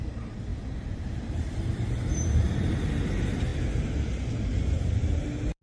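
City street traffic, with a heavy vehicle's engine rumbling and growing louder through the middle and a brief high squeal about two and a half seconds in. The sound cuts off suddenly just before the end.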